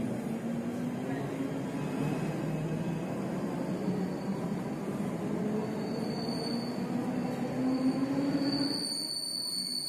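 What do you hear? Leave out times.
Electric local train running past along the platform, with a rumble and a motor whine that slowly rises in pitch.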